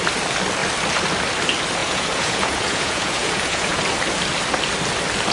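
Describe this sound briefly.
Steady rain falling, an even hiss with scattered faint drip ticks.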